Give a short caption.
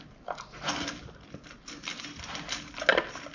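Golden retriever puppy eating dry kibble from a stainless steel bowl: irregular crunching and chewing, with quick clicks of kibble in the metal bowl.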